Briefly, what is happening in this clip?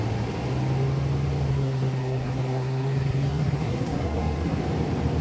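Cabin sound of a 2012 Gillig Advantage low-floor transit bus under way.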